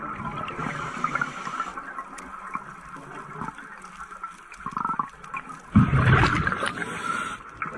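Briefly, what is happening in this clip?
Scuba diver breathing underwater through a regulator.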